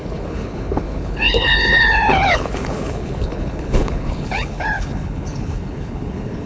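Orange tabby cat meowing: one long meow of about a second that drops in pitch at the end, then two short meows a couple of seconds later. A single sharp click falls between them.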